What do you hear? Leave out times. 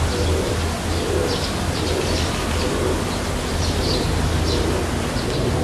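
Birds calling.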